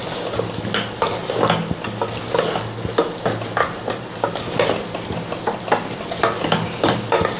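Wooden spatula stirring goat trotters through hot oil and masala in a stainless steel pressure cooker: irregular scrapes and knocks against the pot, roughly two a second, over a light sizzle.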